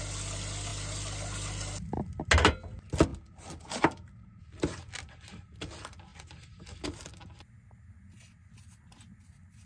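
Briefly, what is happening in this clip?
A run of kitchen prep sounds.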